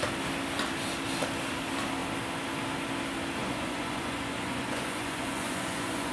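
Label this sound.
humanoid robot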